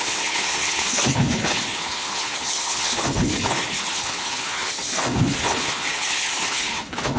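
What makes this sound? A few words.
punch press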